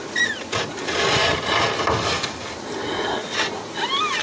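Ragdoll kittens mewing faintly: a few short, high mews that rise and fall, the clearest near the end. Soft rustling and a single sharp click come about two seconds in.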